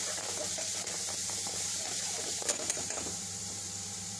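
Curry sauce sizzling in an aluminium frying pan while a metal ladle stirs and scrapes through it, with two sharp clinks of the ladle on the pan a little under three seconds in, over a steady low hum.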